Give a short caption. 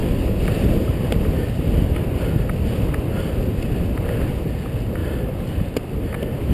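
Wind rumbling against the microphone of a GoPro HD Hero moving along a road at speed, a steady low buffeting.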